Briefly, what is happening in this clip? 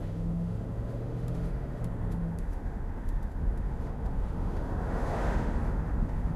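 Jaguar XK8's V8 engine running and tyres rolling at low speed, heard from inside the cabin with a window open: a steady low rumble.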